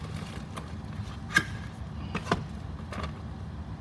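Handling noise on a workbench: a series of short knocks and taps as things are set down and a cardboard charger box is picked up and moved. The loudest knock comes about one and a half seconds in, over a steady low hum.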